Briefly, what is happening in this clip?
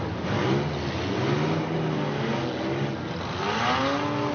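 Engines of several demolition derby minivans, mini trucks and SUVs revving up and down at once, with a few sharp crashes as they ram each other.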